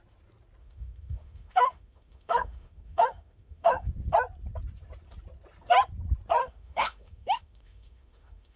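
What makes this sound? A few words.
dog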